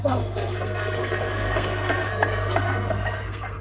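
Audience applause from a televised snooker match, heard faintly through the TV's speaker; it lasts about three seconds and fades out near the end.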